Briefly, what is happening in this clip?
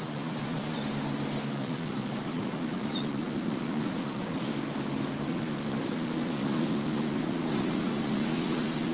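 Steady engine drone of a large fishing party boat running through rough water.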